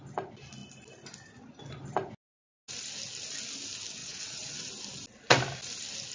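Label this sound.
sizzling egg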